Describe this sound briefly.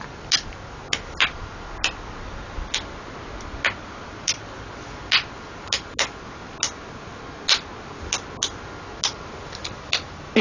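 Finger snapping.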